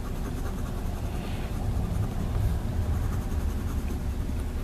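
A brown colored pencil scratching on paper in quick, repeated shading strokes.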